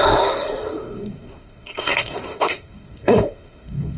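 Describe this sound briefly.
Close handling noises of small makeup items and a plastic bottle: scattered clicks, taps and rustles.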